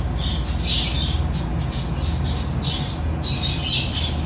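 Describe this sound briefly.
Cockatiels squawking.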